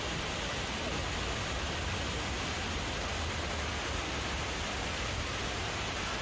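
Steady, even rush of the Acquafraggia waterfalls, a tall double cascade pouring down a rock face.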